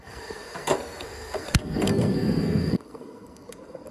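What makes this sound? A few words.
water pouring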